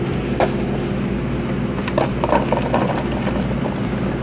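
Car engine idling, heard from inside the cabin as a steady low hum. A sharp click comes about half a second in, and a short bout of clatter from handling things in the cup holder comes between two and three seconds in.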